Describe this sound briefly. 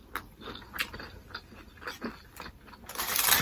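A person chewing crunchy nacho chips close to the microphone: a faint string of small crunches and clicks.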